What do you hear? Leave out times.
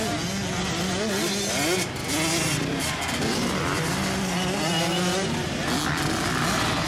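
Motocross dirt bike engines revving hard and backing off as the bikes race around the track. The pitch climbs and drops again and again, with several engines overlapping.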